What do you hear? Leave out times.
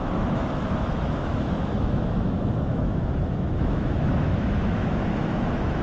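Ocean surf washing up a sandy beach in a steady rush, mixed with wind buffeting the microphone.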